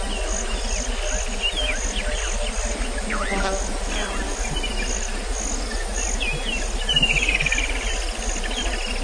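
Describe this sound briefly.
Evening insect chorus.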